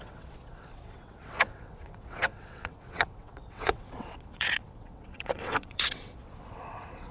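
SIGA Wigluv adhesive tape being handled, peeled off its backing and pressed down: a string of sharp snaps and crackles, the first the loudest.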